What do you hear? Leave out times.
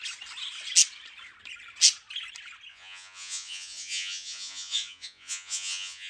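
A group of budgerigars chattering continuously with quick chirps and squawks.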